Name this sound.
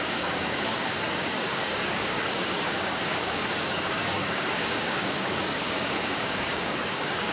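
rain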